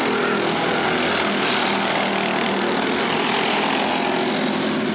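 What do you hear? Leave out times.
A pack of racing go-karts' small single-cylinder engines running hard together, their overlapping drones blending into one steady buzz.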